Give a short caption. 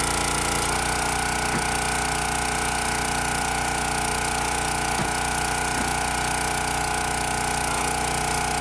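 Countyline hydraulic log splitter's gas engine running steadily at speed.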